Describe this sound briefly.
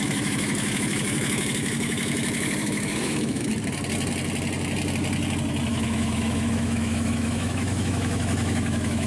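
Supercharged V8 of a 1971 Chevy Vega panel idling steadily through its side pipes.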